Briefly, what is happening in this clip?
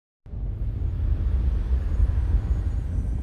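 A short film-leader countdown beep. After a moment of silence comes a deep, loud cinematic rumble that builds.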